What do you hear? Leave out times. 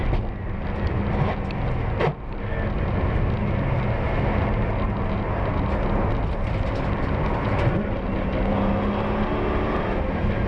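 The Toyota 1UZ-FE V8 of a four-wheel-drive Ford Sierra rally car, heard from inside the cabin, driven hard: it revs up and lifts off repeatedly through gear changes and corners.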